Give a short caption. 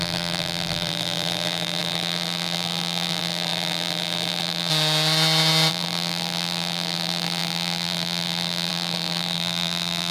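Stihl two-stroke chainsaw at full throttle, cutting through a log with a steady high engine note.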